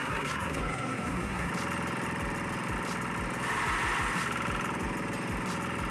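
Kubota 12.5 hp single-cylinder diesel engine running steadily at working speed, driving a forage chopper. A rushing noise swells briefly about four seconds in.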